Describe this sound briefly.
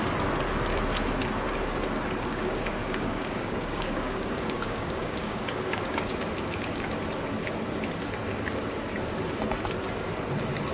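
Two cats eating dry kibble: a steady patter of small crunches and clicks as they chew.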